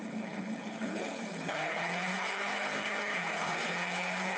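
Drag-strip cars' engines revving hard while their tyres spin on the track, getting suddenly louder and brighter about two seconds in.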